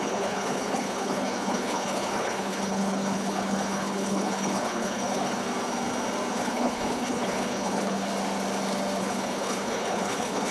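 MK-65 screw oil press running steadily while pressing nigella (black cumin) seeds: an even, loud mechanical hum with a thin steady high whine above it.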